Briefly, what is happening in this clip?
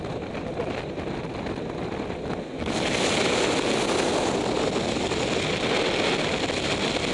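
Steady engine drone inside a small jump aircraft's cabin.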